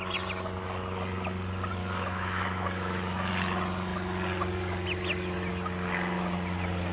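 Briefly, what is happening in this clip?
A flock of young chicks cheeping and clucking as they forage, in many short high calls.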